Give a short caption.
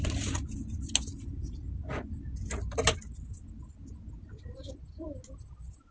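Handling noise from small wires and plastic heat-shrink tubing being fitted by hand: scattered clicks and rustles.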